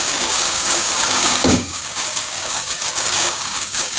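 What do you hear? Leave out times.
Thin polythene bag rustling and crinkling as fingers work at its knotted top, one-handed.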